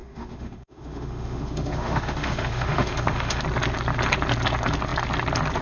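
A pot of doenjang-jjigae (Korean soybean-paste stew with tofu) boiling hard, with dense, rapid bubbling and popping over a steady low hum. It starts about a second in and grows fuller over the next second.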